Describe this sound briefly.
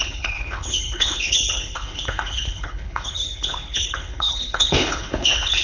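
Table tennis rally: the celluloid ball clicking sharply off paddles and table in a quick irregular run, with short high squeaks from the players' shoes on the rubber sports floor.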